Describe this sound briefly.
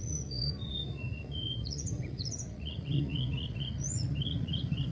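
Birds chirping at a long-tailed shrike's nest while the parent feeds its nestlings.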